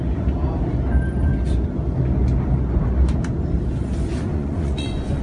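Waratah double-deck electric train running, heard from inside the carriage: a steady low rumble of the wheels and running gear. Two short high-pitched tones sound near the end.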